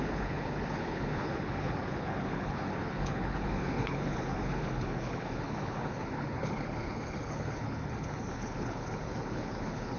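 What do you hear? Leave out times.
Steady low engine hum and rumble of a car, heard from inside the vehicle.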